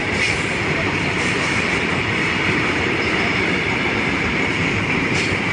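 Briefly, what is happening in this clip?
Train of BOXN open steel freight wagons rolling past close by: a steady loud clatter and rumble of wheels on the rails, with a steady high-pitched ring and a few sharp clanks.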